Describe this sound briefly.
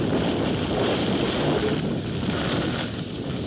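Wind buffeting the microphone and skis hissing and scraping over packed snow during a fast downhill ski run.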